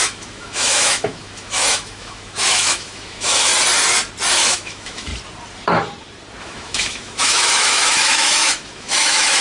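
Aerosol can of spray adhesive hissing in about eight separate bursts, short at first, then two longer sprays near the end. A single sharp knock about six seconds in is the loudest sound.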